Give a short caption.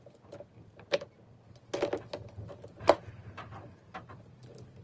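Croc-embossed leather handbag strap being lengthened by hand through its adjuster: irregular soft clicks and taps of the metal strap hardware with the strap rubbing.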